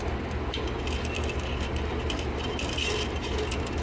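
Light clicks and rubbing of 3D-printer filament being pushed by hand through a PTFE tube into a filament sensor block, with one sharper click about a second in, over a steady low hum.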